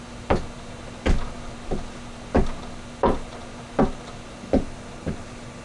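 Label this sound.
knocks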